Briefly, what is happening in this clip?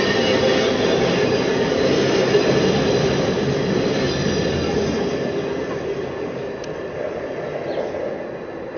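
Intermodal container wagons of a freight train rolling past on the rails, a steady rumble with thin high tones from the running gear.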